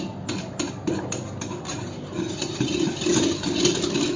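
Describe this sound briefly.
Wire whisk beating cornflour and sugar into water in a steel pot: a fast, continuous scraping and rattling of the wires against the metal as the cornflour is dissolved so no lumps form.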